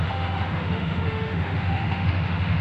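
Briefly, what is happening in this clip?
ALCO WDM3D diesel-electric locomotive approaching on a curve.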